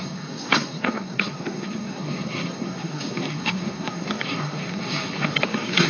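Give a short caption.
Scattered small clicks and taps of a screwdriver turning a screw into a plastic motorcycle speedometer housing while the housing is handled.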